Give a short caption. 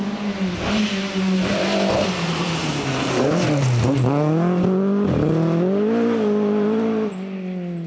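Two BMW E30 rally cars driven hard one after the other, each engine revving up and dropping back again and again through quick gear changes.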